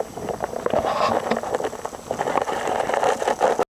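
Wind buffeting and handling noise on a handheld camera's microphone, full of small clicks and knocks, cut off abruptly near the end.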